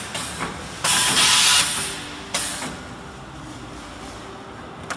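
Multi-lane liquid sachet packing machine running with a steady mechanical hum and sharp clacks. There is a loud burst of hiss about half a second in, and a quick cluster of clacks near the end.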